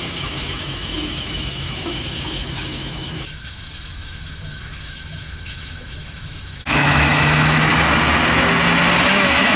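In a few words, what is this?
shower, blender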